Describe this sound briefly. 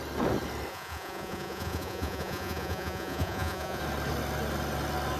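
Mahindra Oja 2127 compact tractor's diesel engine running steadily while pulling a rotavator in creeper gear at a crawl.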